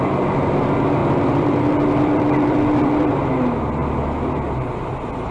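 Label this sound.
garbage truck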